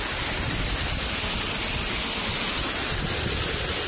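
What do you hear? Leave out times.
Steady rush of flowing stream water running over rocks in a shallow channel.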